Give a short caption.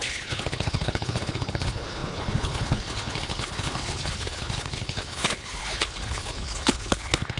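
Paintball markers firing: fast strings of pops with sharper single shots scattered among them.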